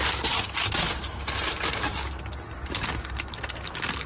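Kraft-paper packing and a plastic parts bag rustling and crinkling as a hand digs through a cardboard box, loudest in the first second, then lighter, scattered crinkles.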